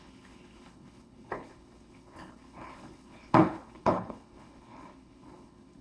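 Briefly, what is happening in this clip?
Bowls knocking and clinking on a tabletop as a child's hands work in the slime inside them: several sharp knocks.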